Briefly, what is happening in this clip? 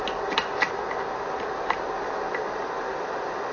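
Pot of sinigang broth at a rolling boil: a steady hum with irregular sharp ticks and pops scattered through it.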